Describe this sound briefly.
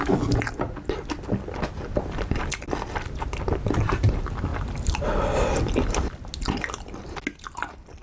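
Close-miked eating sounds: wet chewing and smacking of spicy stir-fried instant noodles and a runny fried egg.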